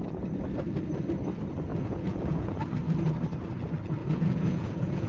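Cambodian bamboo train (norry) running along its narrow track: a steady low drone from its small engine and the rumble of its wheels on the rails, with a few faint knocks.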